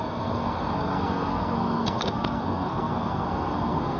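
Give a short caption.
Steady road traffic on a busy city street, with vehicle engines and tyres making a constant low rumble.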